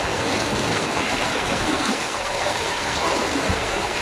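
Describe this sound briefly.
Running water flowing steadily, an even rush without breaks.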